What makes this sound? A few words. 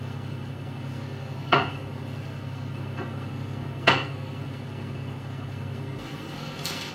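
bowl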